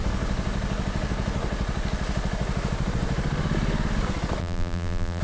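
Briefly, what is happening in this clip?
Honda CRF250L's single-cylinder engine running steadily at low speed, a fast even putter, with the bike crawling slowly in a low gear over a rough dirt track.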